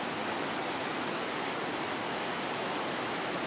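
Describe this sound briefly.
Waterfall and the creek below it.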